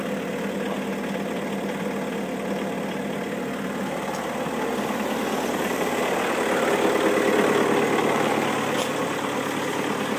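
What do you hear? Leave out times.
A Volkswagen 1.9-litre BRM four-cylinder turbodiesel idling steadily just after a −20 °C cold start.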